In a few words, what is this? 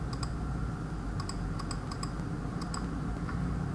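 computer mouse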